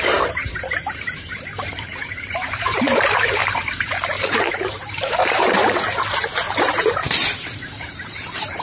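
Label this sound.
wading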